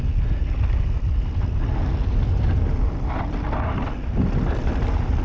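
Mountain bike rolling along a dirt trail: tyre and trail noise under wind rumbling on the microphone, with a few brief louder scuffs around the middle.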